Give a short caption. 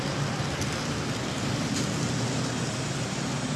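Model train running on the layout's track: a steady rolling rumble of wheels on rail with a faint motor whine above it.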